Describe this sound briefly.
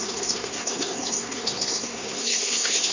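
Flour-dusted brinjal (eggplant) slices sizzling steadily in hot mustard oil.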